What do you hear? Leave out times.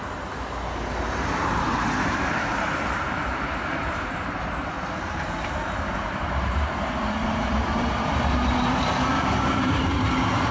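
Sheffield Supertram Siemens-Duewag tram approaching and passing on street track: a rising and falling motor whine and wheel rumble that peak mid-way.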